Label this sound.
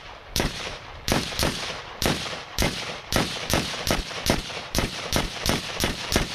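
gunshot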